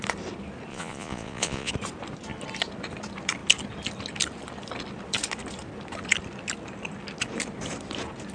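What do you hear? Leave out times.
A person biting into and chewing whole boiled eggs coated in masala spice: soft, wet chewing broken by many short, sharp mouth clicks that come irregularly.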